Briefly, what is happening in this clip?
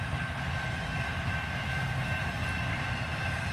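Intermodal freight train's container cars passing fast over a grade crossing: a steady rumble of wheels on rail, with steady high-pitched tones above it. Heard from inside a car.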